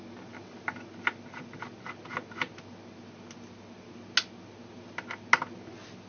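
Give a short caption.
Irregular small clicks and taps of a screwdriver working the screws out of the back of a GTX 470 graphics card's circuit board, with screws being picked out by hand.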